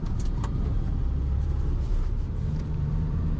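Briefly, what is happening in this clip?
Cabin sound of a VW T5 Transporter's 1.9 TDI four-cylinder turbodiesel with heavy road rumble while the van slows from about 100 to 40 km/h. The engine note falls and rises several times as it slows.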